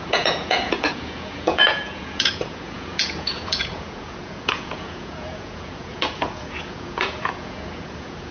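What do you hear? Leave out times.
A hair dryer blows steadily.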